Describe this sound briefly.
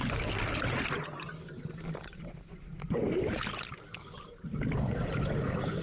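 Scuba diver breathing through a regulator underwater.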